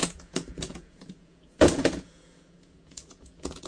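Handling of latched metal briefcase-style trading-card box cases: a run of light clicks and taps, with one louder knock about two seconds in.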